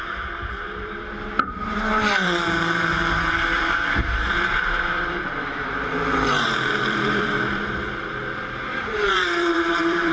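Race cars passing the finish line at speed, one after another, each engine note dropping in pitch as the car goes by, about three passes. There is a single sharp crack about a second in.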